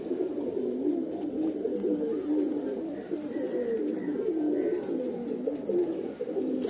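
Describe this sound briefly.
A loft of teddy pigeons cooing, several birds at once, their low rising-and-falling coos overlapping and repeating throughout.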